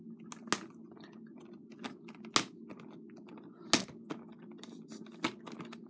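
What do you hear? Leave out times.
Hands unsealing a shrink-wrapped VHS tape.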